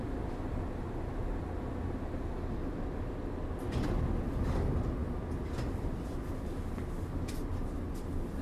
Montreal: Lucien L`allier to Bonaventure - Lucien L`allier to Bonaventure
equipment used: Ipod Nano with Belkin TuneTalk
Getting on the metro and riding to Bonaventure